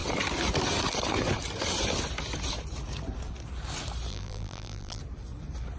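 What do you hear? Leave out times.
A man chewing a burger with his mouth open.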